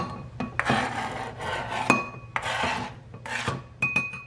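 Chef's knife blade scraping diced red onion off a plastic cutting board into a glass bowl, in a series of short scrapes with sharp clicks. The knife strikes the glass bowl twice, about two seconds in and near the end, each strike ringing briefly.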